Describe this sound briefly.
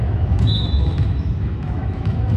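Echoing sports-hall sound of volleyball play on a hardwood court: scattered thuds of balls being hit and bouncing on the floor, brief high squeaks of sneakers, and players' voices calling and chatting.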